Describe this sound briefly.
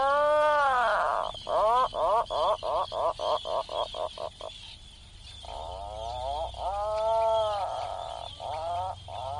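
Atlantic puffin calling in repeated bouts. Each call opens with a drawn-out moan that rises and falls in pitch.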